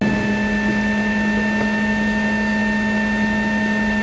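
Steady electrical hum in the recording, one low tone with several fainter higher whining tones over a faint hiss, starting a moment in and never changing.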